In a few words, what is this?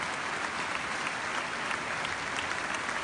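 applause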